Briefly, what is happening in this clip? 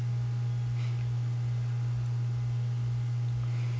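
A loud, steady low hum on one constant pitch that never changes. A few faint short sounds rise above it.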